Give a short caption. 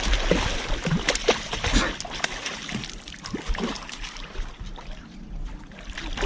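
Hooked salmon thrashing and splashing at the surface close to the bank, in two loud spells.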